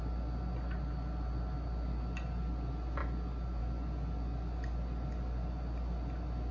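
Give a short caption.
Steady low hum of background room noise, with about eight sharp, isolated taps and clicks at irregular intervals from hand tools being handled while cutting a wooden dovetail joint.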